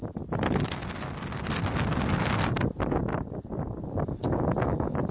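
Wind buffeting the phone's microphone: a loud, rough rush that swells and dips in gusts.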